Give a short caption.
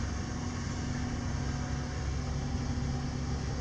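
Motorboat engine running steadily under way, a constant hum with a steady rushing noise over it.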